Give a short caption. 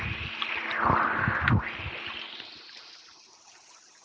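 Underwater water noise against a camera.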